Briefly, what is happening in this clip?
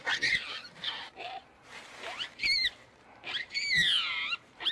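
Hamadryas baboons screaming again and again, high-pitched calls that slide down in pitch.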